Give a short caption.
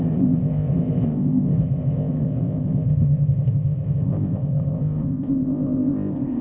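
Race car's engine heard from inside the cockpit under racing load.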